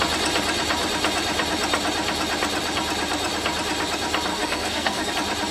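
Leyland 285 tractor's diesel engine running steadily with a fast, even knocking clatter.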